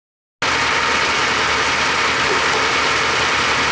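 Multi-wheel grinding and polishing machine in a knife shop running steadily, a loud even mechanical whir from its motor and spinning wheels. It comes in abruptly about half a second in.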